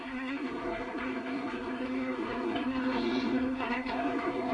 Stazione Topolo 1999, resonance ensemble, Italy